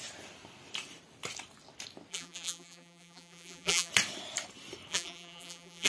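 Dishes and utensils clinking in irregular sharp clicks and taps, the loudest cluster about three and a half seconds in.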